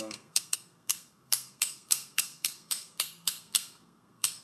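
Small jeweler's hammer tapping rapidly on the steel cover disc of a 1947 Snap-on GM-70M ratchet, about four sharp metallic taps a second with a short ring, to jar loose a plate stuck fast by old dried grease.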